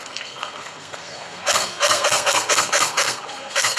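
Airsoft guns firing: a fast string of sharp shots, about five or six a second, starting a little under halfway through and lasting about a second and a half, then a few more shots near the end.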